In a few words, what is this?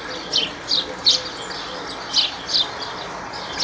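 bird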